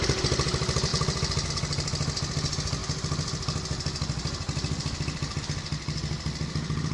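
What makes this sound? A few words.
motorcycle engine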